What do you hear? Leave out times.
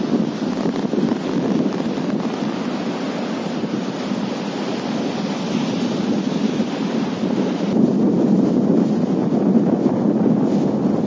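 Heavy surf breaking and churning against sea rocks, mixed with strong wind buffeting the microphone: a steady, loud rushing noise.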